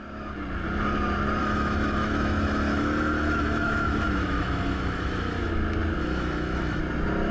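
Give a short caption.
Quad bike (ATV) engine running along a dirt trail, its pitch rising and falling with the throttle as it revs up and eases off.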